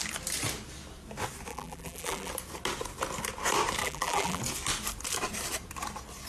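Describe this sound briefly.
A cardboard trading-card hanger box being torn open and its cellophane-wrapped card stack crinkled out.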